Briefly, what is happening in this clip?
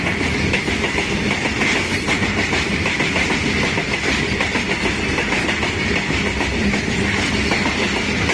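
Open-top steel freight wagons of a goods train rolling past close by: a loud, steady rumble and clatter of wheels on the rails.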